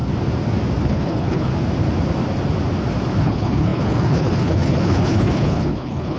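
Large ocean waves breaking and crashing in heavy shorebreak surf: a continuous rushing noise of white water that swells to its loudest about four and a half seconds in, then dips briefly.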